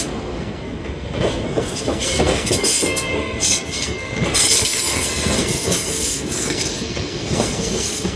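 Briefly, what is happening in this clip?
LNER Azuma (Hitachi Class 800-series) train pulling out and rolling past close by, with wheels clicking over rail joints and pointwork.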